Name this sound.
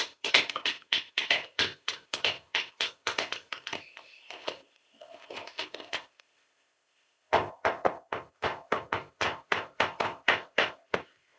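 plastic toy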